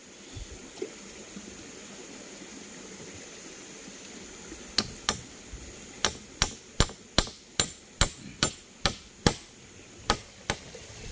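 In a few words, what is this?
strikes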